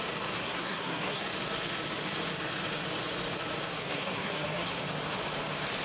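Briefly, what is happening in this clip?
Airbus A320 jet engines running at taxi power.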